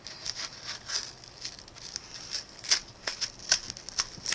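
A blade cutting through a cardboard mailer: a run of short, irregular crackles and snips, a few louder ones around three seconds in.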